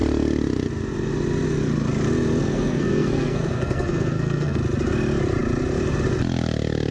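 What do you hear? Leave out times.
Yamaha YZ250X two-stroke dirt bike engine revving up and down while being ridden.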